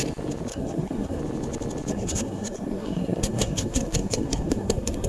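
Flour being sifted through a fine wire-mesh kitchen sieve, the sieve shaken and tapped over the bowl, giving faint scratchy rustling and, from about halfway, a quick run of light ticks.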